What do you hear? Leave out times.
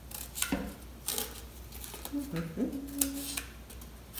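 Scissors snipping cardboard: a series of short, sharp cuts at irregular intervals as small triangular notches are chopped out of the edge of a cardboard disc.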